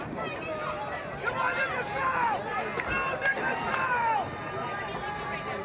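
Spectators shouting and cheering, many voices overlapping at once, louder from about one and a half seconds in until past four seconds.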